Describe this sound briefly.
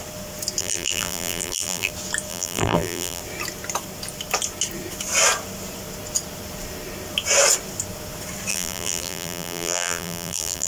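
Raw marinated chicken breast fillets being laid out and opened flat in a glass Pyrex baking dish: faint wet squelches of the meat, with scattered light clicks of a spoon against the glass.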